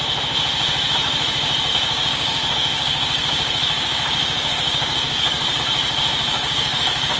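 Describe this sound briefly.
Sawmill's vertical band saw running and cutting through a teak log: a steady high whine over a raspy sawing noise, with the drive motor's drone underneath.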